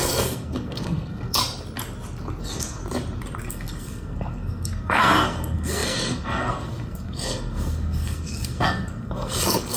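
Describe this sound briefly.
Close-miked eating of a curried mutton leg piece.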